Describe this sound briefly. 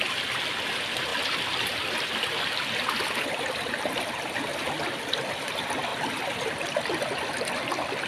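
Stream flowing over rocks, a steady rush of water.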